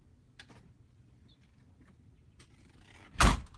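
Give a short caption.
A few light clicks and knocks.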